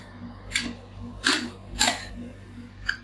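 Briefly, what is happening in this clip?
Metal spatula scrapers striking, chopping and scraping a frozen mixture on the steel plate of a rolled-ice-cream cold pan: sharp irregular clicks and scrapes, over a low steady hum.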